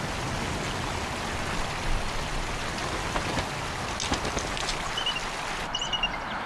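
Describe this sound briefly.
Steady hissing outdoor background noise.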